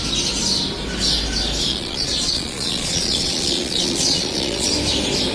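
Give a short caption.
Many small birds chirping continuously in a dense chorus.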